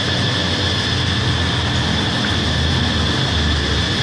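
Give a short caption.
Steady outdoor background: a low rumble under a thin, high, unbroken whine, with no distinct events.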